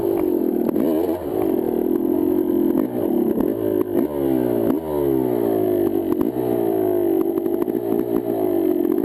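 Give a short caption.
Single-cylinder two-stroke engine of a 2005 Yamaha YZ250 dirt bike, revving up and dropping off again and again as the rider works the throttle, with clattering and knocks from the bike over rough trail.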